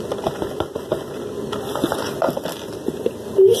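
Light scattered taps and clicks as powder is shaken from a container into a bowl of liquid, with one sharper click about halfway through, over a steady low hum.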